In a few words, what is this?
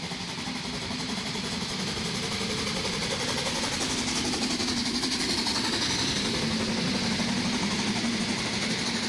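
steam locomotive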